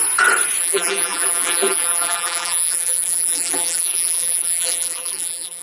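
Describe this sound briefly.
Countertop jug blender motor running steadily at speed, puréeing fruit into juice, with a high-pitched whine over the churning of the liquid.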